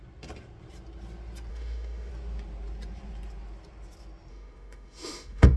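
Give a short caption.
Tarot cards being dealt from a hand-held deck onto a wooden table: soft sliding and light taps of the cards.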